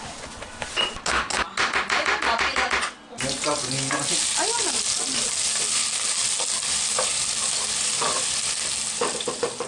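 A rapid run of knife chops on a cutting board, about six a second, then food sizzling in a hot pan as it is stirred. The sizzle cuts off abruptly near the end.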